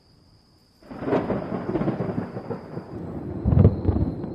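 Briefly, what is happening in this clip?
Thunder: a low rumble dies away almost to quiet.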